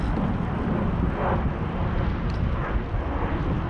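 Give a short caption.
Wind rumbling on the microphone of a moving bicycle, a loud steady low roar, with a few faint clicks and knocks from the ride.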